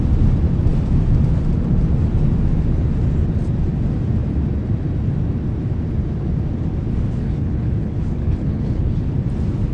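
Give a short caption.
Airbus A350-900 jet engines at takeoff power, heard from inside the passenger cabin during the takeoff run.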